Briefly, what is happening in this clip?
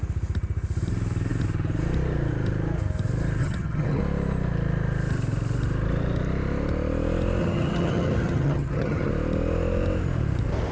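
Bajaj Dominar 400's single-cylinder engine under acceleration.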